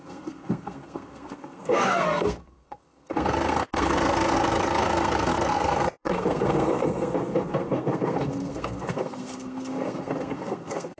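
Toyota TS040 Hybrid race car's drivetrain whirring as the stranded car tries to get moving. A short whine rises and falls about one and a half seconds in, then a loud, even run of about three seconds cuts off abruptly, and a quieter rattling runs on and fades.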